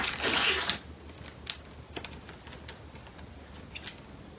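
A trading card being slid into a plastic card saver: a scraping rustle for about the first second, then a few faint light clicks and taps.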